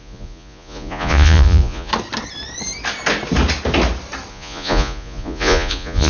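An interior panelled door opening with a brief squeak, then footsteps and knocks. The door is shut with a loud thump near the end.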